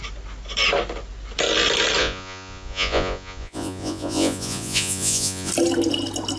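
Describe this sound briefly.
Stainless steel bowls clattering and scraping on a wooden floor in short, irregular bursts.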